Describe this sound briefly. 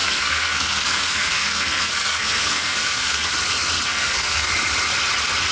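Steady rushing wind noise on a helmet-mounted camera as a racing kart runs on track, with the kart's engine running low underneath.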